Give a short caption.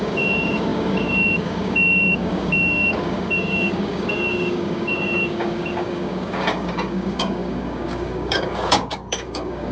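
Combine harvester's diesel engine running steadily.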